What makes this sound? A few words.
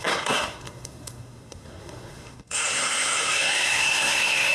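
impact driver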